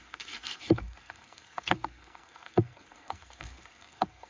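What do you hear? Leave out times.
Dead branches and sticks cracking and snapping many times at irregular intervals, with twigs and brush rustling and scraping between the cracks, as deadwood is pulled loose and broken by hand for firewood.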